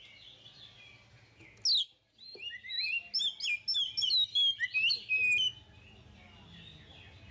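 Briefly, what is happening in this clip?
Oriental magpie-robin singing: two loud down-slurred whistles.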